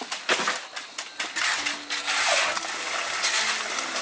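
Metal shovels and trowels clinking and scraping in wet concrete. Sharp clicks come in the first second and a half, followed by a longer scraping rasp.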